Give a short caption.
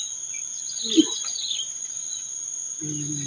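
Steady high-pitched drone of insects.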